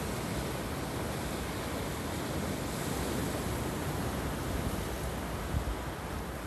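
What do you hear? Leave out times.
Sea surf breaking over rocks and washing across a pebble beach, a steady rush of water.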